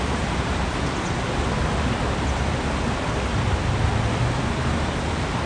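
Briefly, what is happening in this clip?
Steady rush of a small river tumbling over rocky cascades, with a faint low hum underneath.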